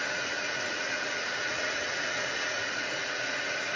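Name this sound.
hair dryer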